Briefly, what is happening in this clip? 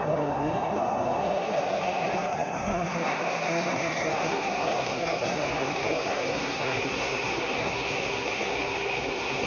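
A JR East E235 series Yamanote Line electric train running past close by. The wheels rumble on the rails, and the motors give a whine that falls slowly in pitch.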